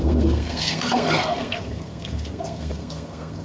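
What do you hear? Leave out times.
A metal ladle stirring soaked rice and water through paneer biryani masala in a large aluminium pot: several separate sloshing swishes of liquid.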